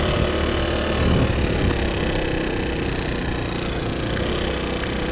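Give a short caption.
Motor scooter being ridden on a road: wind rushing over the microphone.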